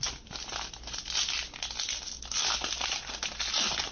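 Foil trading-card pack wrapper crinkling as it is crumpled and twisted between the fingers, in a series of irregular crackles.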